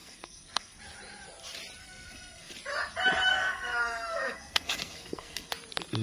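A rooster crowing once, a call of about a second and a half starting about two and a half seconds in, with fainter calls before it and a few sharp clicks after it.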